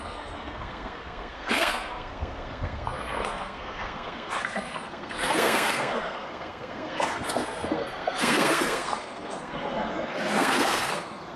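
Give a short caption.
Small waves lapping and splashing against a rocky lakeshore.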